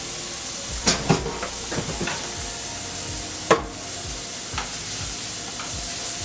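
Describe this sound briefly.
Chopped seasonings (scallion, thyme, onion, garlic, pepper) sizzling steadily in hot oil in a frying pan.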